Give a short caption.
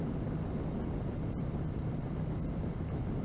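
A 1982 Honda GL500 Interstate's water-cooled V-twin engine heard from on the moving motorcycle.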